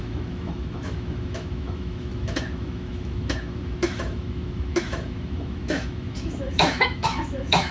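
A boy coughing and gagging after gulping a disgusting-flavoured soda: scattered short coughs, then a quick run of loud coughs near the end.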